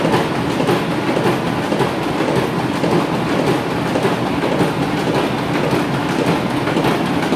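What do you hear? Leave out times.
Welltec MailFinisher 120C pressure sealer running inline with an Epson WorkForce printer, feeding, folding and pressure-sealing printed sheets. A steady mechanical running noise with rapid, even clicking and clacking.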